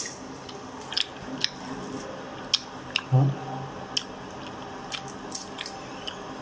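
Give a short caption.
Crispy fried chicken skin crunching.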